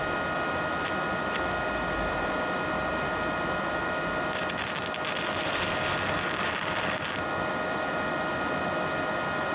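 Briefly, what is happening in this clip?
Minleaf ZX7-250 IGBT inverter stick welder switched on and idling: its cooling fan runs with a steady high electrical whine, swelling into louder hissing a few times.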